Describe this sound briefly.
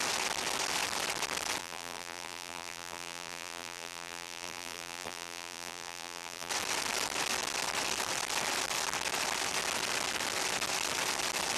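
Steady rush of wind over a motorcycle-mounted camera's microphone at cruising speed, with the bike's engine as a faint steady note underneath. The camera's recording level is set a little too high, so the sound is harsh and poor.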